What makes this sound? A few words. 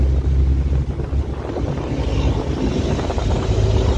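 vehicle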